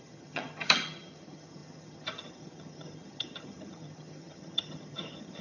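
Scattered sharp metal clicks and ticks as a National brake-shoe riveting machine is put back together and its round head cover is turned on by hand, the loudest click about half a second in. A faint steady hum sits under it.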